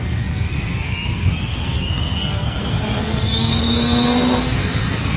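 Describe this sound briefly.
JR Propo Forza 450 electric RC helicopter spooling up.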